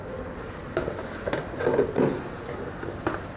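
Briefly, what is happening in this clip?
Kitchen cookware and utensils being handled.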